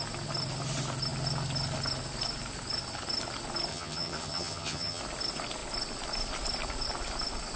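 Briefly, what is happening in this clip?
An insect chirps in a fast, even pulse with a steady high hum behind it, over the bubbling of curry boiling in a pot. A ladle clicks sharply against the pot a few times.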